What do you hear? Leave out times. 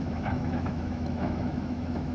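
Hyundai crawler excavator's diesel engine running steadily under load.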